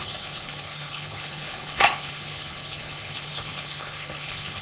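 Vegetables and tomatoes sizzling as they fry in an open pressure cooker, stirred with a spatula, with one sharp clack of the spatula against the pot about two seconds in.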